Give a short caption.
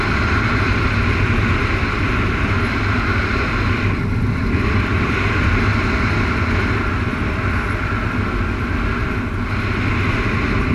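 Steady rush of wind from the airflow over a paraglider's harness-mounted camera in flight, a deep, even buffeting on the microphone.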